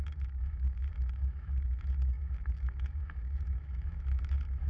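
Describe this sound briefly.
Steady low rumble of wind buffeting the microphone of a camera on a moving bicycle, mixed with faint road noise.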